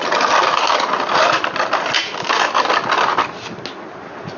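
Clear plastic blister tray of a boxed model airliner being handled and prised open, crackling and scraping with many small clicks; it stops about three and a half seconds in, leaving only a few faint clicks.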